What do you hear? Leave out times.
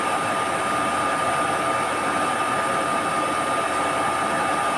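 Reverse-osmosis plant machinery running: a loud, steady drone with a constant high whine that never changes.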